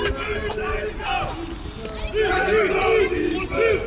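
A group of players shouting short, repeated calls together, a rapid run of shouts picking up about two seconds in.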